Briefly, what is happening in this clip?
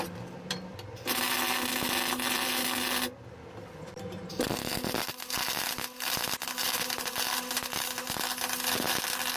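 MIG welding arc crackling and spitting as a steel pipe is welded to a round steel base plate.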